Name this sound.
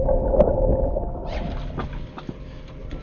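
underwater water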